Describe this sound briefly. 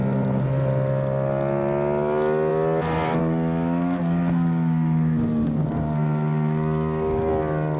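Yamaha YZF-R7 race bike's 689 cc parallel-twin engine, heard from a camera mounted on the bike, running hard on track. Its note dips and climbs several times as the rider brakes, shifts and accelerates through corners.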